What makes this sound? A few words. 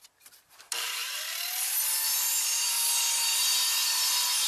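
radial arm saw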